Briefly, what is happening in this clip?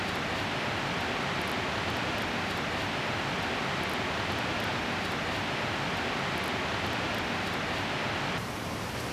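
Steady, even hiss of background noise with no distinct events.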